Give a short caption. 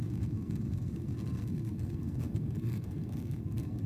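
Steady low rumble of an airliner's cabin in flight: engine and airflow noise heard from a window seat as the plane climbs.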